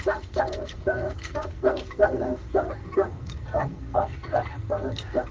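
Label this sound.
meerkat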